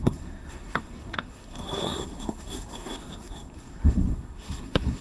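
Scraping and rubbing, with a few sharp knocks spread through it and some low thuds near the end.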